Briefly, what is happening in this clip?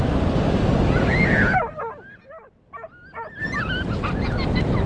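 Wind and surf rushing steadily.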